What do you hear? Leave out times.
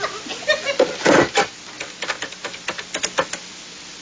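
Small handling noises.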